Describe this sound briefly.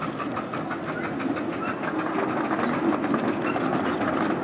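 A ridable miniature live-steam train passes by, its steam locomotive running with a rapid run of regular clicks as the train rolls along the track.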